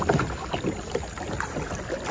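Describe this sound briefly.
Kayak paddles dipping and splashing in the water, with irregular knocks and splashes from the paddling.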